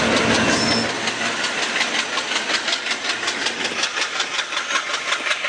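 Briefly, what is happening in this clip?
A diesel locomotive's engine running hard under load as it passes, trailing heavy black smoke, with steady wheel clatter over the rails.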